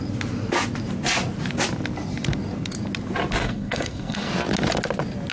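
Irregular light clicks, taps and short rustles with no steady rhythm: handling noise from the camera being moved in close.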